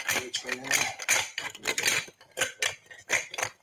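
Bar spoon stirring clear ice cubes in a chilled highball glass, with quick uneven clinks of ice and metal against glass, about four a second.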